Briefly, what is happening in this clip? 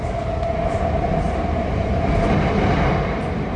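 Interior running noise of a Bombardier MOVIA 456 metro train on Shenzhen Metro Line 1. A steady low rumble from wheels on rail sits under a constant whine.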